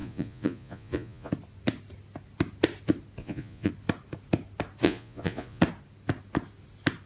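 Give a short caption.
Quick light pats drummed on a Devon Rex cat's bare belly with its own paws, moved by a person's hands.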